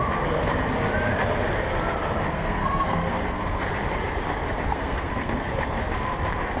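Steady rumbling movement noise from an action camera worn on a walking dog: the harness and body rub against the microphone with each step.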